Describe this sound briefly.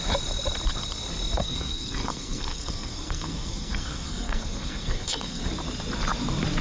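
Night insects, crickets among them, singing in steady high-pitched trills.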